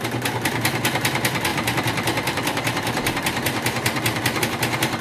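Singer Quantum Stylist EM200 embroidery machine stitching a design: a rapid, even ticking of needle strokes over the steady hum of its motor. The stitching runs fairly smoothly.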